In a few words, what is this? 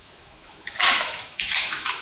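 clicking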